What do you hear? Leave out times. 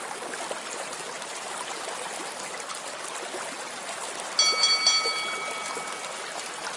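Steady rushing, bubbling water noise picked up by a camera underwater in the sea.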